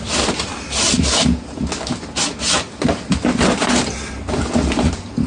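Paper towel loaded with acrylic paint being rubbed and scrubbed across watercolor paper in a series of irregular strokes, several a second at times, texturing the paint.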